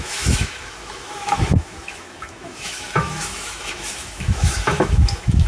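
Wooden spoon stirring a thick tomato and pepper sauce with onions in a metal pot: wet squelching and scattered knocks of the spoon against the pot, a few at first and coming thicker and faster in the last couple of seconds.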